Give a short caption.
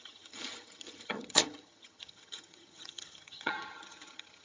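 Twigs and brush snapping and rustling as someone pushes through forest undergrowth.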